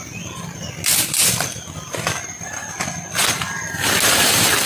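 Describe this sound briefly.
Dry sticks being snapped and broken by hand.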